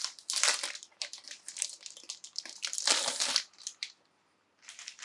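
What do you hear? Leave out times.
Packaging crinkling and rustling in quick irregular bursts as a stack of cardboard board-game tiles is unpacked.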